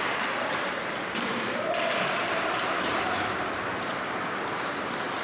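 A few sharp knocks and thuds, the loudest about one, one and a half and two and a half seconds in, over a steady din of background noise.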